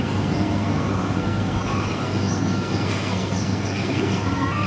Lange Winkelhaakstraat, Antwerpen, Belgium - Morning ambience.
Calm morning in Antwerpen. Bird songs, city noises, sirens wailing in the distance, air conditioning and bell sounds.
Recorded with a Sound Devices MixPre-6 and a pair of stereo LOM Usi Pro.